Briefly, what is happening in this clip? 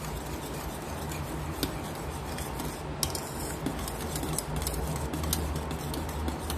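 A spoon stirring liquid in a metal pot on a stovetop, with a few sharp clinks of metal on metal over a steady low hum.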